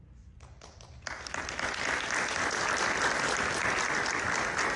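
A small audience applauding: a few scattered claps, then steady clapping from about a second in.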